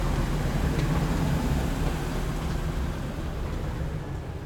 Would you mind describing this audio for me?
Soundscapes > Urban
Ambiência. Cidade, próximo ao Mirante, português, carros e motos, pessoas passando perto e conversando, pássaros, porta e alarme de carro, latidos de cachorro. Gravado no Porto do Padre, Novo Airão, Amazonas, Amazônia, Brasil. Gravação parte da Sonoteca Uirapuru. Em stereo, gravado com Zoom H6. // Sonoteca Uirapuru Ao utilizar o arquivo, fazer referência à Sonoteca Uirapuru Autora: Beatriz Filizola Ano: 2025 Apoio: UFF, CNPq. -- Ambience. Town, portuguese, car alarm and door being shut, motorcycles, people pass by, dog bark, close dialogue. Recorded at Porto do Padre, Novo Airão, Amazonas, Amazônia, Brazil. This recording is part of Sonoteca Uirapuru. Stereo, recorded with the Zoom H6. // Sonoteca Uirapuru When using this file, make sure to reference Sonoteca Uirapuru Author: Beatriz Filizola Year: 2025 This project is supported by UFF and CNPq.